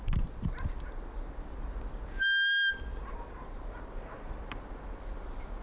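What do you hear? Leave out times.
Roe deer call blown by the guide to imitate a doe's fiep and lure a buck in the rut.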